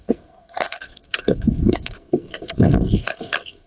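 Knocks, rustles and light clinks of a person climbing into a van's rear cabin through the sliding side door, brushing past the leather seats. Two heavier low thuds come in the middle, as she steps up and shifts her weight inside.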